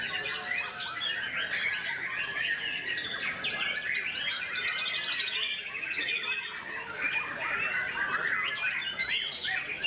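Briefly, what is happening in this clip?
White-rumped shamas singing without pause: a dense stream of varied phrases and fast trills, with several birds' songs overlapping.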